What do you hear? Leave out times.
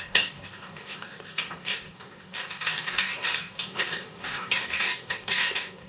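Irregular metallic clinks and rattles of a bath's adjustable foot, a threaded steel rod with nuts and a spring washer, being handled and fitted through a steel cross beam.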